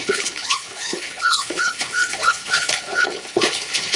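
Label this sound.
puppy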